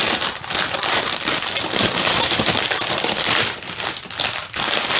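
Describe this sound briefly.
Plastic packaging of a diamond painting kit crinkling and rustling as it is handled, with a few brief pauses.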